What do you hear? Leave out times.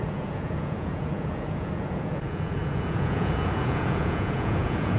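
Outdoor airport ambience: a steady rush of distant aircraft noise.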